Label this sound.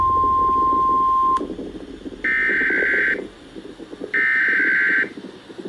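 emergency alert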